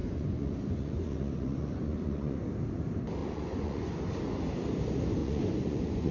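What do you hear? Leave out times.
Ocean surf breaking on a beach with wind blowing across the microphone: a steady noise with most of its weight low down.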